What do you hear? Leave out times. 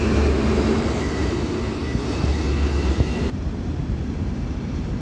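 Double-decker bus engine running as the bus drives past close by.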